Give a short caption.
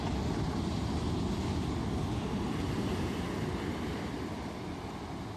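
Surf washing onto a beach, with wind rumbling on the microphone.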